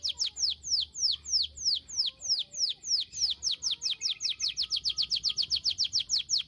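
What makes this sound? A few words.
canary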